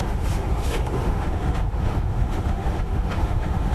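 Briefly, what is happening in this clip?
Steady low background rumble.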